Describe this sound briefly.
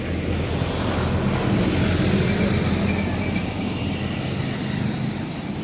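A motor vehicle passing on the road.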